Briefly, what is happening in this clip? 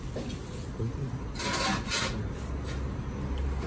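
Tableware clatter: a disposable plastic spoon and plastic tub clicking and knocking against a hammered metal bowl while thick yogurt dessert is scooped, about half a dozen short sharp knocks.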